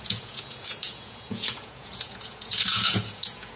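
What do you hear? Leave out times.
A paper strip being pressed and rubbed flat onto a brown paper pattern by hand: irregular rustling and rubbing.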